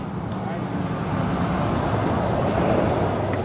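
A road vehicle passing on the street, its noise swelling to a peak about two and a half seconds in and then starting to fade.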